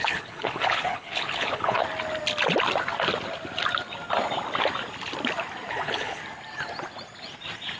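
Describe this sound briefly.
Footsteps splashing and sloshing through shallow, muddy floodwater.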